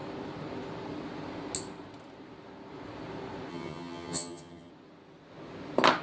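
Metal tweezers clicking against a small capacitor held in an alligator clip: two short sharp clicks, then a louder knock near the end. A steady hum runs underneath.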